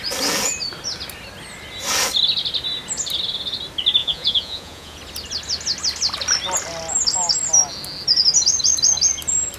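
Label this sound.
bird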